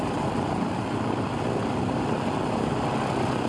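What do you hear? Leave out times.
A jet aircraft flying past, a steady rushing noise.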